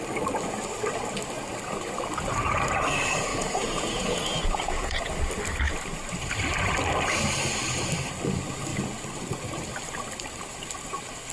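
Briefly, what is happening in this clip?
Scuba diver breathing through a regulator underwater.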